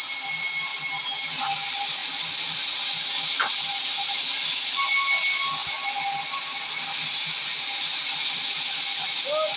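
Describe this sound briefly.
Sawmill vertical band saw resawing a large pine timber: the blade cutting through the wood makes a steady, high hissing whine throughout.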